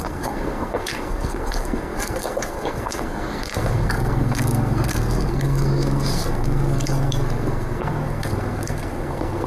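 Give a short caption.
Close-miked chewing of fried tofu, with many small wet mouth clicks and smacks.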